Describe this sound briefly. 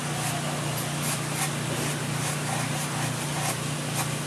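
Graphite pencil sketching on paper.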